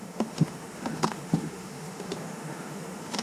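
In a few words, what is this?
paper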